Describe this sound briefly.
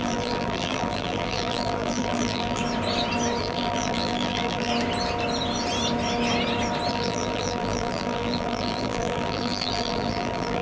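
Many canaries chirping at once, short high calls overlapping without pause, over a steady low hum.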